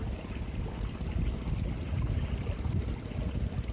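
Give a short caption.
Wet squelching of mashed red tilapia gut bait being kneaded by hand in a plastic bag, over a steady low rumble.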